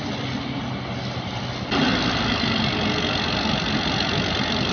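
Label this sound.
excavator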